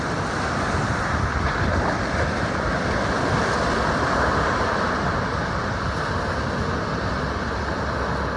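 Rough surf breaking and washing over a rocky shore in a steady roar, with wind buffeting the microphone.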